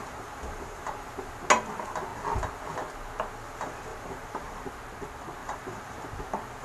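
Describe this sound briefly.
Wooden spoon stirring a thick masala paste in a hot non-stick pan of oil: faint sizzling and scraping, with scattered sharp taps of the spoon against the pan.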